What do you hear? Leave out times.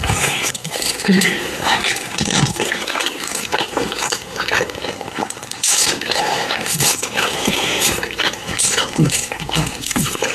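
Close-miked eating sounds: two people slurping and chewing instant noodles, with a dense run of wet mouth clicks and smacks and now and then a fork or chopsticks knocking on a plate.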